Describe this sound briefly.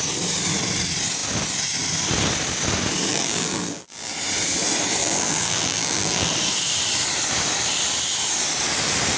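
Compressed-air gravity-feed spray gun hissing steadily as it sprays zinc chromate primer onto a steel truck hood panel.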